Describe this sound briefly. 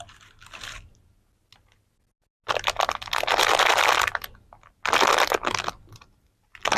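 Clear cellophane lollipop wrappers crinkling and crackling as they are handled and pulled open, in several separate bursts.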